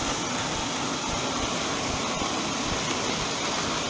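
Steady hiss of food cooking on the hob: chicken breast frying on high heat in a pan, with rice boiling alongside.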